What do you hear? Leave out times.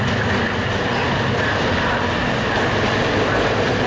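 Electric trains moving through a station: a steady running noise from the rolling stock on the rails.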